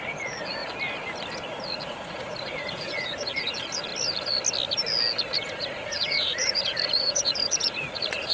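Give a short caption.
Black grouse lekking, the males' continuous low bubbling display calls forming a steady chorus.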